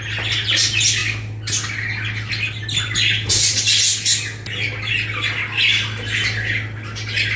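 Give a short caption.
Small caged parrots, lovebirds among them, keep up rapid shrill squawking and chattering without pause, over a steady low hum.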